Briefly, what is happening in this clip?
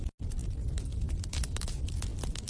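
Wood fire crackling in a fireplace.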